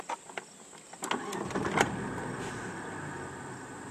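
Car engine being started: a few clicks, then the starter cranking from about a second in, the engine catching at about two seconds and settling into a steady idle.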